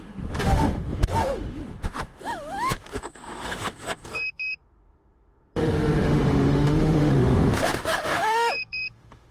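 FPV quadcopter's electric motors whining, their pitch rising and falling as it thrashes through tree branches, then cutting out as it comes down in the grass, followed by two short beeps. The motors then hum steadily and spin up with a rising whine that cuts off suddenly, followed by two more short beeps.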